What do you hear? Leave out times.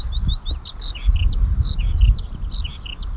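Skylark singing overhead: a fast, unbroken stream of rising chirps and warbled trills, with a low wind rumble on the microphone.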